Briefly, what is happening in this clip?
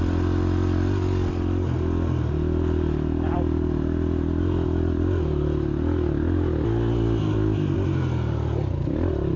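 Honda CRF150F dirt bike's four-stroke single-cylinder engine running under way at low to moderate revs. The engine note dips and rises with the throttle several times.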